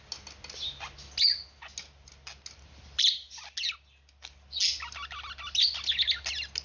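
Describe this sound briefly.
Budgerigar chirping in short sharp calls.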